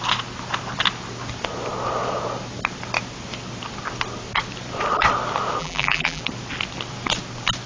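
Beyblade parts being fitted together by hand: sharp plastic clicks as pieces snap into place, over soft handling rustle. The loudest clicks come in a quick run in the second half.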